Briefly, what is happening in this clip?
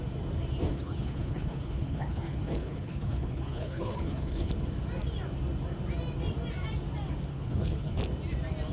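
Steady low rumble of a Walt Disney World Mark VI monorail running along its beam, heard from inside the passenger cabin, with a few short clicks. People talk indistinctly in the background.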